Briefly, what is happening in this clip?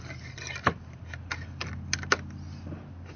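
A kitchen knife punching into and prying open the lid of a tin can.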